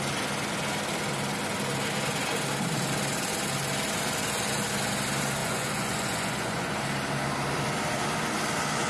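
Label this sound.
engine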